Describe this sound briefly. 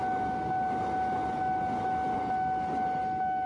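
Railway level-crossing warning alarm sounding one steady high tone over the rumble of a passing electric train.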